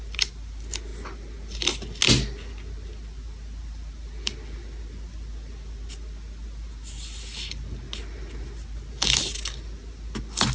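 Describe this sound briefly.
Sticker paper being handled and pressed onto a planner page: scattered short paper crackles and taps.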